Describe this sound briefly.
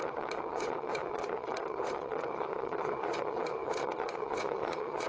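Steady running noise of a vehicle in motion, with a mid-pitched hum.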